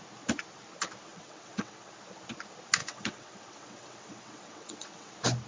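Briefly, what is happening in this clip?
Keystrokes on a computer keyboard: irregular single clicks with pauses.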